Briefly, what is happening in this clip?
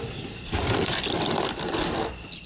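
Cleaning solvent being poured off a container of bolts into an oil drain pan, trickling and splashing, with a few knocks as the bolts and container shift.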